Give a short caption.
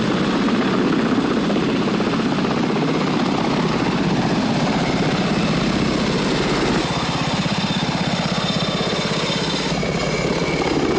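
Several tandem-rotor CH-47 Chinook helicopters flying low overhead with sling loads: loud rotor and turbine noise, its pitch sliding up and down as they pass.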